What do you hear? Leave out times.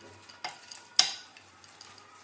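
Wooden spatula stirring and tossing noodles in a metal cooking pot, with irregular knocks and scrapes of the spatula against the pot's side.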